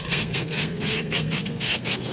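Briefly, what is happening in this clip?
Aerosol spray can of Sherlux Art Yellow quick-drying acrylic lacquer hissing as it sprays paint.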